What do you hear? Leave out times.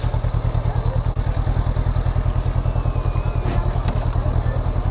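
Honda CB500X's parallel-twin engine running at low revs with an even, rapid pulsing as the bike creeps along at walking pace.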